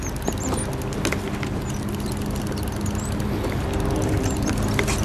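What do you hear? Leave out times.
Steady low outdoor hum with faint scattered clicks and taps and a few small high chirps.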